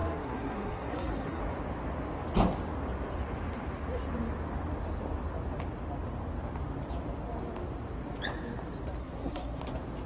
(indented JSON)
{
  "title": "Anderlecht, Belgium - Verheydenstr walk4 Cars at the corner with Sylvain Denayer str",
  "date": "2016-10-15 15:24:00",
  "description": "To this point Verheydenstr has been a one way street. Here traffic can move in both directions. There are more cars and it is a louder spot.",
  "latitude": "50.85",
  "longitude": "4.32",
  "altitude": "39",
  "timezone": "Europe/Brussels"
}